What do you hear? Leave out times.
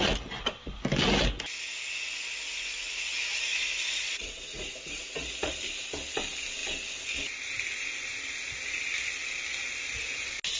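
Minced meat frying in a nonstick pan with a steady sizzle.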